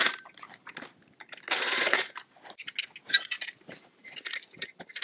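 Makita cordless impact driver (rattle gun) run in two short bursts, hammering cap screws home, followed by light metallic clicks and taps as the screws are done up by hand with a T-bar.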